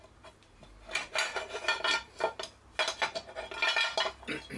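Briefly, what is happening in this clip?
Alloy rocker cover of a BSA A65 Spitfire twin being worked loose and lifted off the cylinder head: a quick run of sharp metal clinks and knocks.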